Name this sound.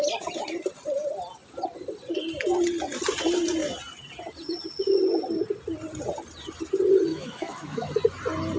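pigeon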